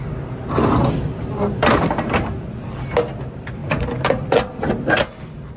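Sharp metallic clicks and knocks from the latch hardware of a semi-trailer's rear doors, bunched in the middle and latter part, over a steady low hum of an idling truck.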